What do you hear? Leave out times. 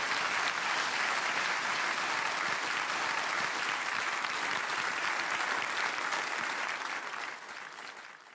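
The last piano notes die away and a studio audience breaks into steady applause.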